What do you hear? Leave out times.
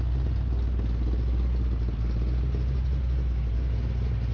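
454 cubic-inch big-block V8 of a 1967 Chevrolet C10 pickup idling steadily with a deep, even note.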